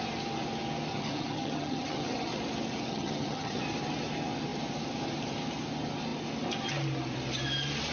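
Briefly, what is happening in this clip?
Loose soil scraping and crunching as a plastic toy bulldozer is pushed through it by hand, with small clicks and knocks of plastic on plastic blocks.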